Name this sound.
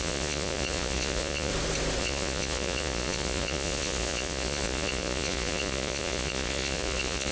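turn signal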